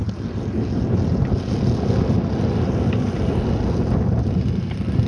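Wind buffeting the microphone over the low, throttled-back running of a petrol-converted model aircraft engine as the model comes in to land, with a brief crackle near the end.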